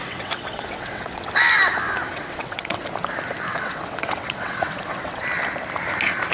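Crow cawing: one loud caw about one and a half seconds in, then fainter caws later, over a few light clicks.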